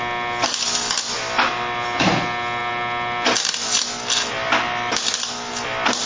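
MIG welder's arc crackling in several short bursts, a second or less each, starting about half a second in, as tack welds go onto a transmission bracket. Under it runs the welder's steady electrical hum.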